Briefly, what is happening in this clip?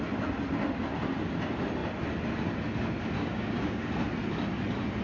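A long freight train of wagons loaded with steel coils rolling past at a steady pace, its wheels running continuously over the rails.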